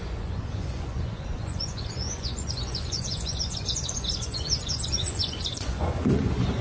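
A songbird singing a quick run of high chirps over a steady low outdoor rumble. Near the end come two short knocks and rustles, the louder second one from plastic hose fittings being handled.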